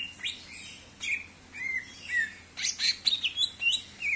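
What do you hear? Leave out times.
Male cucak ijo (green leafbird) singing hard in the prolific 'gacor' manner: quick runs of short, falling whistled notes mixed with sharp high chips, in bursts separated by brief pauses.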